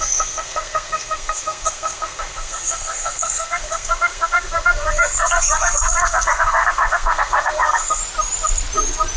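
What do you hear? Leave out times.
Southern red-billed hornbill calling.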